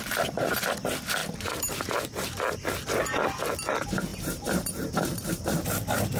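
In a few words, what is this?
grinding stone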